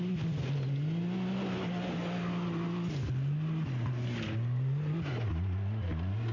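Off-road race buggy engine revving hard under load on a hill climb. The pitch rises and falls repeatedly, with sharp throttle drops about three and five seconds in and again near the end.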